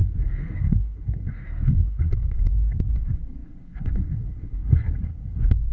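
Small fishing boat under way on open water: the low rumble of the boat and wind on the microphone come in two surges, with splashing and many sharp knocks as the hull meets the chop.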